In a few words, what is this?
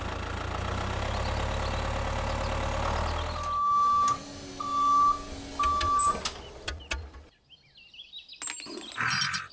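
tractor engine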